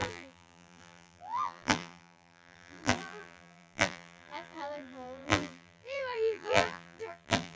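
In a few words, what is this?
firework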